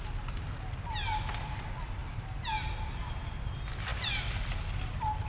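Short high animal calls, three of them about a second and a half apart, each sliding quickly downward, with small softer chirps between them.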